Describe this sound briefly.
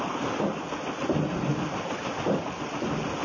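Old water-powered sawmill running: a steady rushing noise.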